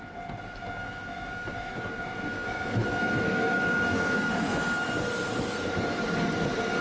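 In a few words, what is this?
level crossing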